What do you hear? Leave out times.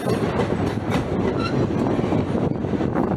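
A double-stack intermodal container train rolls past close by, its steel wheels clattering over the rail joints.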